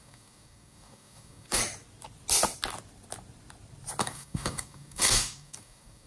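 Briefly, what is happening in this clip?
Glossy slime squished and poked by fingers, giving irregular sticky pops and clicks, some in quick clusters and some with short quiet gaps.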